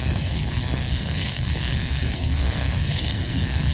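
Motorized FUE punch handpiece running during graft harvesting from the scalp: a faint steady high whine over a low hum, with a short high rise about once a second.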